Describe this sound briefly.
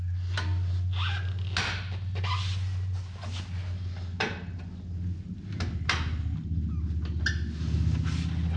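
Metal clicks, scrapes and clanks of pliers and a steel return spring being stretched and hooked onto a drum brake shoe, over a steady low hum.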